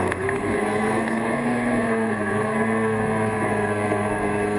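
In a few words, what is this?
snowmobile engine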